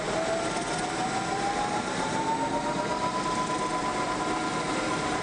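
Concrete Genie floor grinder's 5-horsepower Siemens electric motor starting up: a whine that rises steadily in pitch for about three seconds as the motor spins up, then holds at a steady pitch. The machine runs quietly.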